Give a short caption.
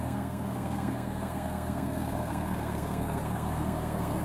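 Solis 5015 50 hp tractor's diesel engine running steadily under load while pulling a three-bottom mouldboard plough.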